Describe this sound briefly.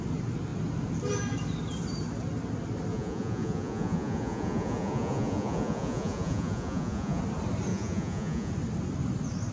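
Steady low rumble of road traffic.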